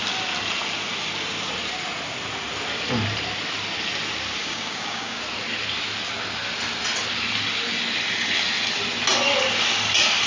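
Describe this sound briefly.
Sliced onions sizzling in butter in a steel kadai, stirred with a utensil that scrapes and clinks against the pan.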